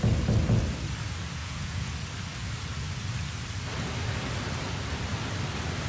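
Dettifoss waterfall: a loud, steady rush of falling water with a deep rumble underneath. The rumble swells strongest in the first second.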